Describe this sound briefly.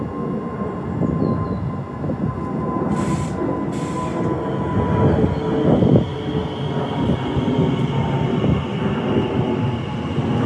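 Class 345 electric multiple unit running on the line.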